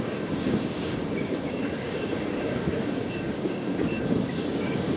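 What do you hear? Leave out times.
Ballast hopper cars of a rock train rolling past a grade crossing, steel wheels clattering over the rail joints in repeated surges. A faint, evenly repeating high ring from the crossing bell sounds over them.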